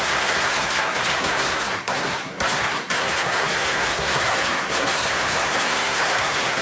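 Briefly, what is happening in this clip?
A string of firecrackers going off on the ground: one sharp bang.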